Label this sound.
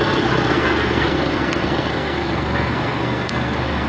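ambient noise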